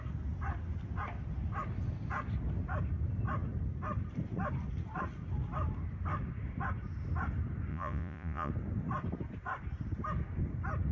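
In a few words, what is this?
dog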